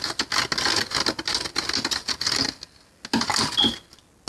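A spoon stirring sugar into coffee in a plastic cup, making a rapid, light ticking against the cup's sides. The ticking stops about three seconds in, and a few more taps follow.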